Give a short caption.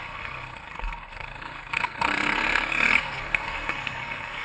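KTM RFS 540 EXC dirt bike's single-cylinder four-stroke engine running while riding, rising and falling with the throttle, with several louder surges.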